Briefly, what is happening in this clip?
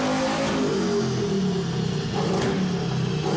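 Turbocharged 2.3-litre VR5 engine in a Volkswagen up, run hard on a chassis dyno through the gears: the engine note climbs and falls back again and again.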